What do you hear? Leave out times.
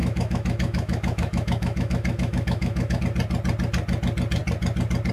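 Honda Shadow Sabre VT1100C2's 1100 cc V-twin idling with a steady, even beat while warming up after a cold start.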